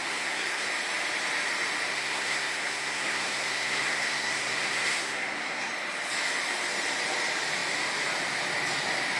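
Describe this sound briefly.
CNC gantry guideway grinder's vertical grinding head grinding a machine guideway as the table traverses, with coolant pouring over the work. It makes a steady grinding hiss with a faint high whine.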